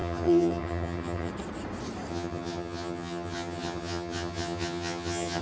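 Coloured pencil scribbling back and forth on paper, colouring in with quick repeated strokes that grow steady from about one and a half seconds in.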